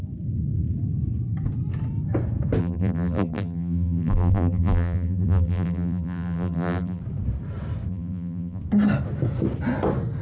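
A run of irregular thuds and bangs against a wooden front door, the loudest about four seconds in and again about eight and a half seconds in, over a steady low rumble.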